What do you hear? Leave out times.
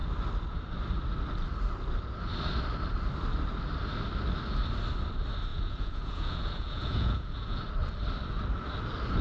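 Wind buffeting an action camera's microphone over rough sea, with waves washing around a stand-up paddleboard.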